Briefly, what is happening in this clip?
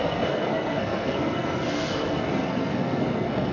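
EWS Class 66 diesel locomotive, with its EMD 12-cylinder two-stroke engine running, passes close by hauling a coal train.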